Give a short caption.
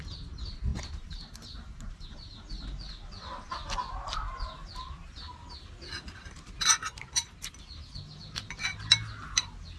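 Chickens clucking, with a spoon clinking against a metal bowl now and then.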